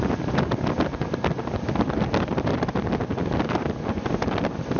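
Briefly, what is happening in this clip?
Motorboat engine running steadily with water rushing past and wind on the microphone.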